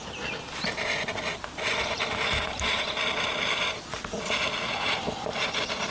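Multitool knife blade drawn through thick leather in a series of short cutting strokes, each a faint scratchy rasp lasting about a second, with one sharp tick about two and a half seconds in.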